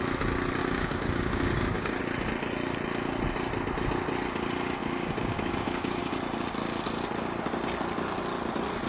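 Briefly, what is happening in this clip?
A Seagull AT-6 Texan radio-controlled model airplane's engine runs steadily at low throttle.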